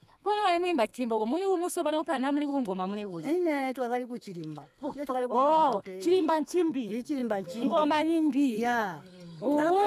... when it was time for entertainment the girls played Chilimba songs together...
recordings by Lucia Munenge, Zubo's CBF at Sikalenge; from the radio project "Women documenting women stories" with Zubo Trust, a women’s organization in Binga Zimbabwe bringing women together for self-empowerment.